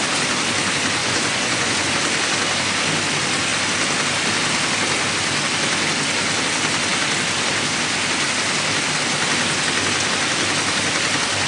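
Steady sizzling of food frying in hot pans on the stovetop, an even hiss with no breaks.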